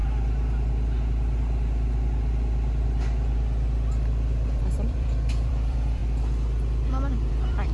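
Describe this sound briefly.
A steady, unbroken low rumble, the kind given off by distant road traffic.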